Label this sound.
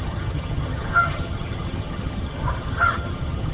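goose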